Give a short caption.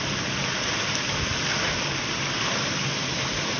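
Steady rushing splash of a pond fountain's jet falling back onto the water, unchanging throughout.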